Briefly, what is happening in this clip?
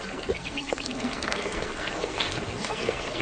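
Elephants' trunks skimming and sucking water from the surface of a pool.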